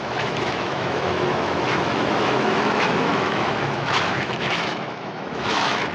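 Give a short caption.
Dry cat kibble rattling as it is poured from a plastic bottle into a plastic tray, over a steady low rumble.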